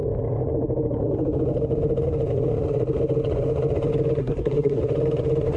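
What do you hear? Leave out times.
Kawasaki 1100 three-cylinder two-stroke jet ski engine running steadily at speed, with water spray hissing.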